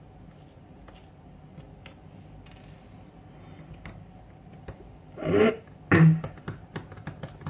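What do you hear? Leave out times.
Precision screwdriver unscrewing the tiny screws of a smartphone's back housing: faint, irregular clicks and scrapes of the driver tip in the screw heads.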